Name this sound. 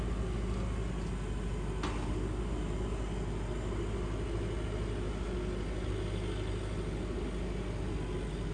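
tractor engine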